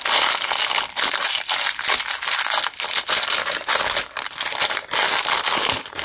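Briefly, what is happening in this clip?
Plastic bags crinkling and rustling in hand as bead and rhinestone add-ins are shaken out of them, in long spells of crackling broken by a few short pauses.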